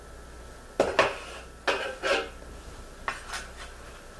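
Chef's knife chopping garlic cloves on a cutting board: a few irregular knocks of the blade on the board, with short scrapes between them.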